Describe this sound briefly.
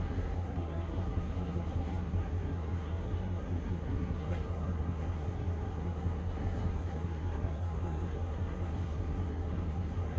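Diesel train engine running steadily at the platform, a loud low rumble with a fast even beat.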